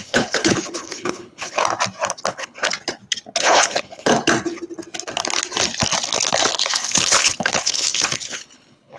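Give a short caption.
Clear plastic wrapping on a pack of basketball trading cards being torn open and crumpled in the hands, in irregular crackling bursts.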